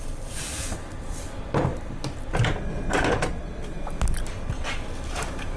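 Sea salt pouring from its container onto peanuts in a slow cooker. Then several knocks and clatters as containers are handled and set down on a kitchen counter, the sharpest a little past three and a half seconds in.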